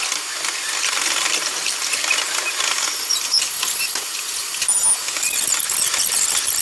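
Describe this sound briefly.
Train running noise heard from inside the carriage: steady rattling and clicking.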